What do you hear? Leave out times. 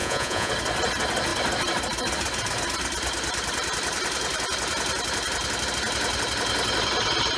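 Home-built compressed-air oval engine running on a workbench, a loud rush of air with fast clattering from the rotating arm.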